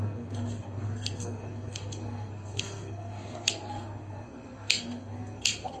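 Small knife slicing through raw garlic cloves, the blade striking a stone surface in a series of sharp, irregular clicks, the three loudest in the second half.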